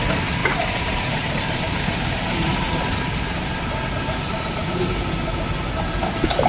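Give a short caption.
Popping boba production line machinery running: a steady mechanical hum and whir from the conveyors and filling equipment.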